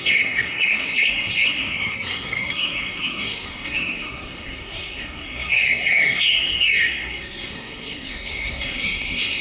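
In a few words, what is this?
birds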